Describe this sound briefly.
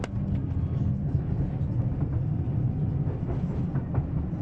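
Tram running along the rails, heard from inside the car: a steady low rumble of wheels and running gear, with a few sharp clicks over the track.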